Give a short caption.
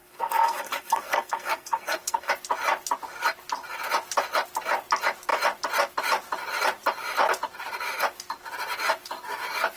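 Drawknife shaving a bitternut hickory handle blank: a quick, uneven run of short scraping strokes as the blade takes off shavings.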